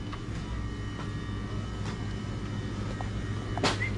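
Store background: a steady low hum with faint scattered clicks. About three and a half seconds in comes one sharp click, followed by a few short high squeaks.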